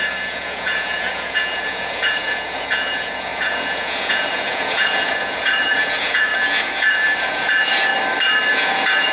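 Diesel passenger locomotive, an EMD F40PH, pulling a train slowly into a station, with engine rumble and wheels on the rails. It grows louder as it passes close by in the second half. Over it, a bell rings steadily, about three strikes every two seconds.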